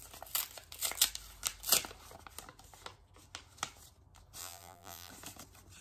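A paper envelope being torn open and its contents pulled out: irregular paper crackling and rustling, sharpest about one to one and a half seconds in, then lighter rustles.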